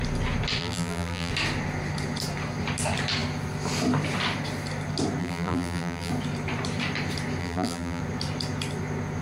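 Small plastic abacus beads clicking now and then as they are flicked, with short scratches of a pencil writing on paper.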